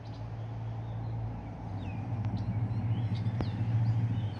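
A low, steady hum with a fast flutter, louder for a couple of seconds near the middle, with a sharp click partway through. Small birds chirp briefly above it.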